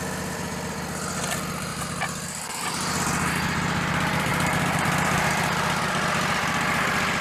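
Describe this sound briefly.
Wood-Mizer LT15 Go sawmill's engine running steadily, with a few sharp knocks and clanks.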